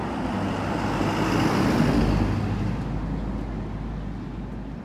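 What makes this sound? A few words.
footsteps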